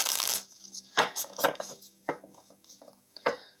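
A new deck of 52 oracle cards shuffled by hand: a half-second burst of riffling right at the start, then a handful of short, separate card snaps over the next few seconds.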